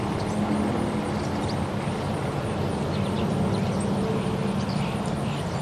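Large flock of small songbirds in a grass field, giving many faint, scattered chirps and calls over a steady low hum.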